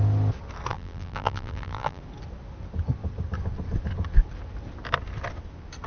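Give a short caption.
A drill running in bursts in a neighbouring flat, a steady low hum.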